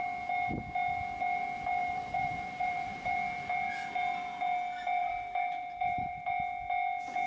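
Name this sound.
crossing bell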